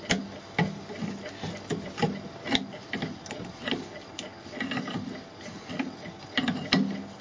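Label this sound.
hammer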